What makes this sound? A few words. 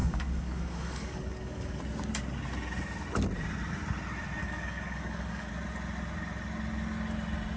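truck engine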